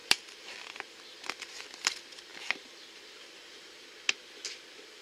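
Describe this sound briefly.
Folded paper checklist leaflet being unfolded and handled.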